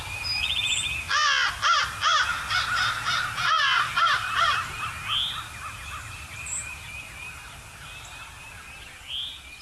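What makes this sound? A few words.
crow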